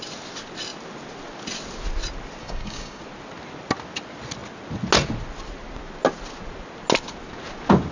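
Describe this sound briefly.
A plastic snow shovel scraping and scooping snow out of a stone fire ring.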